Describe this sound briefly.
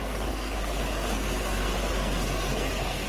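Steady rushing and splashing of floodwater as cars and a motorcycle drive through a flooded street, mixed with traffic noise.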